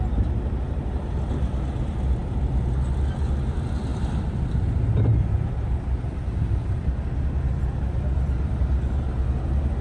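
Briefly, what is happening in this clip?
Bulldozer's diesel engine running steadily with a low rumble, with a few short knocks or clanks from the machine at work.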